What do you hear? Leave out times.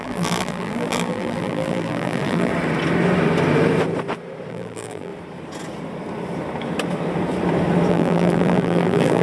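Bus engine and road noise heard from inside the cabin.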